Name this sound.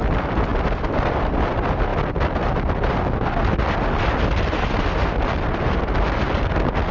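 wind noise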